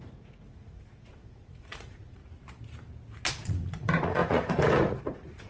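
Muskrat being skinned by hand: a few faint clicks, then about three seconds in, a burst of tearing and scraping lasting about two seconds as the pelt is pulled down off the carcass.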